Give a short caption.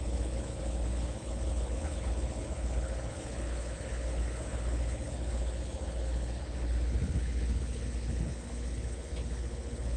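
Diesel-electric locomotive running steadily: an EMD GP38-2's 16-cylinder two-stroke engine gives a constant low drone with a pulsing rumble beneath it.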